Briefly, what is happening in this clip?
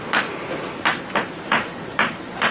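Chalk writing on a blackboard.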